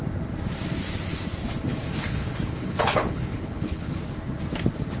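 Light metal clicks and a brief scrape about three seconds in, as a threaded steel 5C collet is unscrewed and slid out of a lathe's headstock spindle nose, over a steady low hum.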